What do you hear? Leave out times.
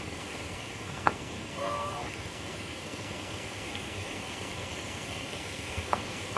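Steady hiss of running water.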